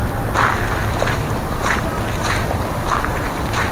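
Soft footsteps of a person walking on the loose dirt of a dug-up street, about one step every 0.6 s, faint.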